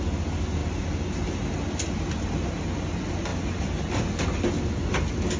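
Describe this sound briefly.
Steady low hum inside a parked airliner's cabin during boarding.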